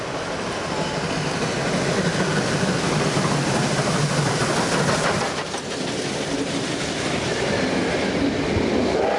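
A K-class steam locomotive passing at speed, growing louder as it approaches and goes by about five seconds in, followed by the rushing and clatter of its carriages over the rails. Near the end a steady chord-like steam whistle sounds.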